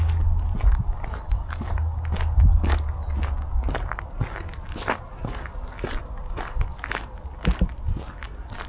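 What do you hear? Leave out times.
Footsteps of a person walking over gravelly, broken tarmac and into grass and dry undergrowth: irregular crunching steps.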